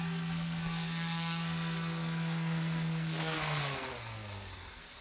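Small electric RC helicopter hovering with a steady rotor hum, then a short rush of noise about three and a half seconds in as it comes down onto the concrete floor, after which the hum falls in pitch and fades as the rotor winds down.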